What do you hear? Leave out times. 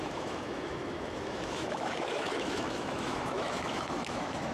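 Steady rush of a shallow stream.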